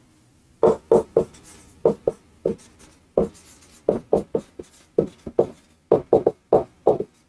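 Dry-erase marker writing on a whiteboard: a run of short, irregular strokes and taps as the letters are written out.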